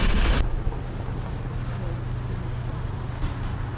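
Wind and road noise on a camera held out of a moving van's window, which cuts off after about half a second. A faint steady low hum follows.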